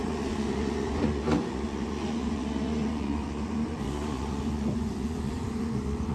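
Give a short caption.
Diesel engine of a JCB 205 NXT tracked excavator running steadily under working load while it digs and swings its bucket.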